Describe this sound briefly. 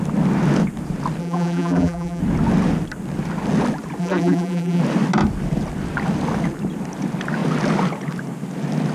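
Kayak paddle strokes.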